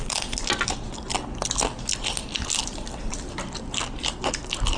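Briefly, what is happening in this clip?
Raj kachori being eaten by several people at once: the crisp fried shells crack and crunch in many irregular bites, mixed with close-up chewing.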